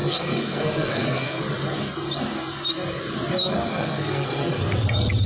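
Black francolin chicks peeping: a thin, high, short peep about once a second. Near the end a low rumbling noise comes in and the peeps turn quicker and louder.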